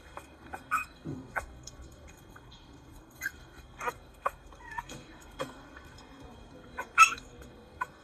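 A newborn puppy whimpering and squeaking in short, high cries, about nine of them, the loudest near the end.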